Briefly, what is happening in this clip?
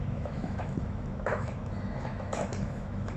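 A cat batting at a plastic three-tier ball-track tower toy.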